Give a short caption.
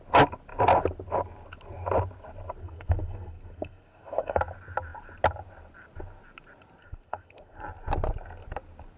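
Underwater spearfishing gear noise.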